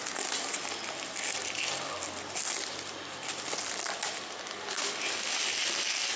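Clear plastic shrink wrap crinkling and tearing as it is peeled off a Blu-ray case, with irregular sharp crackles.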